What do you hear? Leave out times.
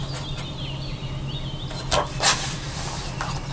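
Songbirds singing in woodland: repeated high chirps and quick descending warbled phrases, over a steady low hum. A few sharp clicks break in.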